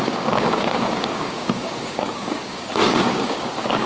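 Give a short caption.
Firework shells bursting one after another.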